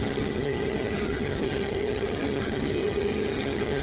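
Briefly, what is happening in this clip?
Norfolk Southern unit train of ethanol tank cars rolling steadily past: a continuous rumble of steel wheels on rail with a steady hum and clicking wheels over rail joints.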